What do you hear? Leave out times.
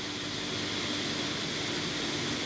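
Sawmill cutting line machinery (horizontal band saw, circular saws and conveyors) running steadily: a loud, continuous mechanical din with a constant hum.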